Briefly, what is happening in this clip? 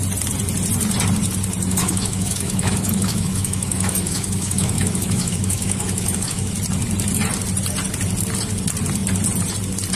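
Horizontal flow-wrap (pillow) packing machine running steadily, wrapping candy bars in film: a continuous mechanical clatter of many quick clicks over a steady hum.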